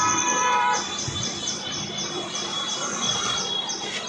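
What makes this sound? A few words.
bird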